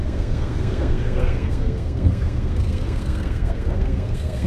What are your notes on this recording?
Lisbon, old town near Castelo San Jorge, on tram Elétrico 28E (Sony PCM D50, DPA4060)